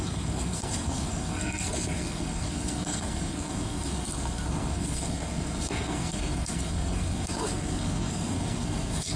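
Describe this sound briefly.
A metal ladle clinking and scraping against a large aluminium cooking pot of rice and water, in scattered sharp clicks over a steady low rumble.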